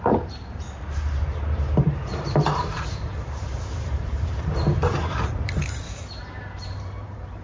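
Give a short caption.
Food preparation in a wooden bowl of grated apples: rubbing and scraping of spoons against the bowl in several stretches.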